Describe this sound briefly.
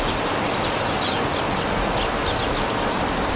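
Dassault Falcon 7X's three rear-mounted Pratt & Whitney Canada PW307A turbofans at taxi power, a steady rushing jet whine as the jet taxis away.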